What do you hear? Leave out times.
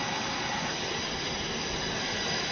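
Jet engines running on a carrier flight deck: a steady rushing noise with a high, even whine.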